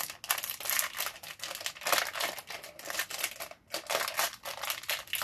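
Thin pink plastic wrapper of a small LOL Surprise accessory bag crinkling and crackling in quick, irregular bursts as fingers pick it open.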